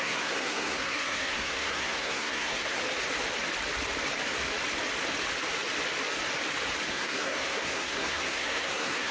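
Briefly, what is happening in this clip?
A small stream of water running and splashing down a mossy rock channel in a thin cascade: a steady rush of water.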